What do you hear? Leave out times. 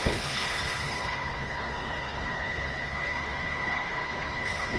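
Grapple truck's engine running steadily with a high whine while the grapple claw loads cardboard into the bed.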